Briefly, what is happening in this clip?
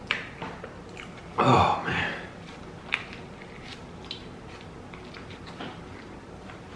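Close-up mouth sounds of a man biting into and chewing a soft turkey sub sandwich.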